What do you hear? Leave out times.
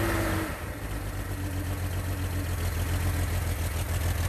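A 2.9-litre Corvair air-cooled flat-six runs on an engine stand, still warming up from a cold start with no choke.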